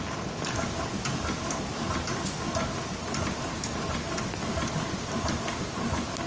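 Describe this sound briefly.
4-inch scale Burrell double crank compound steam road locomotive ticking over with its motion running, giving a steady, even beat of light mechanical clicks over a faint steady hum.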